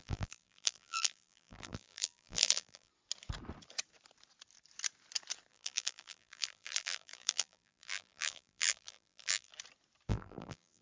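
Ratchet tie-down straps being cinched around a tree trunk: irregular clicks from the ratchet and metal rattling of the strap hardware, with a few dull knocks.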